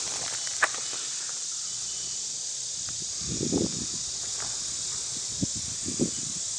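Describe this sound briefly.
A steady, high-pitched chorus of late-summer insects, with a few soft footsteps and sharp clicks.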